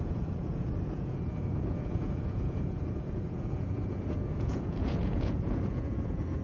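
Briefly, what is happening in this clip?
A 2018 Honda Africa Twin Adventure Sport's 998 cc parallel-twin engine running steadily at cruising speed on the move, mixed with wind rushing over the camera's microphone. There are a few brief sharp clicks.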